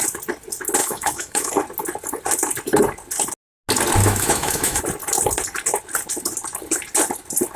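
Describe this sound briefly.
Rain dripping and pattering on a wooden feeder tray and deck: a dense, uneven run of small ticks, with a few low thumps.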